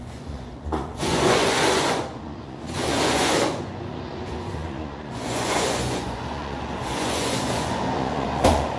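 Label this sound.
trowel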